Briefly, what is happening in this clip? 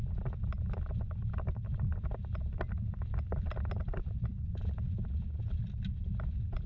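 Vehicle driving fast over a rough dirt road, heard from inside the cab: a steady low rumble from tyres and engine, with constant knocks and rattles from the bumpy ground.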